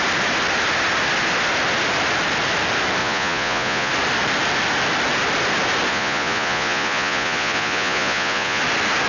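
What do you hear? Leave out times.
A long string of firecrackers going off continuously at close range: a dense, unbroken crackle at a steady, high level.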